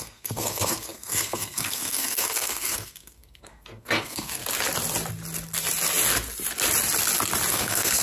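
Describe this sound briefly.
Clear plastic wrap crinkling as it is pulled and peeled off a cardboard box by hand, in irregular crackling handling noise.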